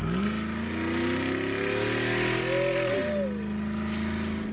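Chevrolet Silverado's V6 engine under a hard launch, heard from inside the cab: the engine note climbs for about three seconds, then drops sharply and runs on steady at a lower pitch.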